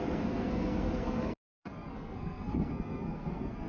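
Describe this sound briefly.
EP07 electric locomotive passing slowly close by: a steady rumble of its running gear and motors with a faint whine that falls a little.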